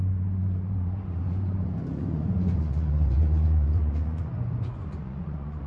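A motor vehicle's engine running close by, a low hum that swells louder a little past the middle and then eases off.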